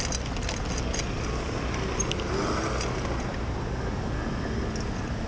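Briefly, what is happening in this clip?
Steady rumble of wind on a handlebar-mounted camera microphone while cycling, mixed with road traffic from cars in the neighbouring lanes.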